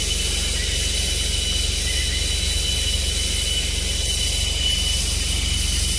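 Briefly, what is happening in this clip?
Steady, high-pitched chorus of insects in rainforest undergrowth: an unbroken hiss-like buzz with two sustained high tones, over a low steady rumble.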